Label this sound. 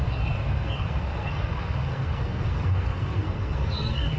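bird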